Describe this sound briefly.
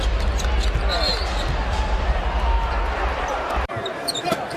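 Basketball game arena sound: a ball dribbling on the hardwood court amid steady crowd noise, with short sharp squeaks.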